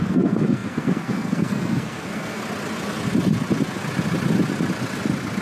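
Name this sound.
wind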